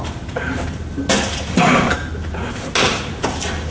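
A few brief knocks and clatters, the three clearest spread about a second apart, over a low steady room hum.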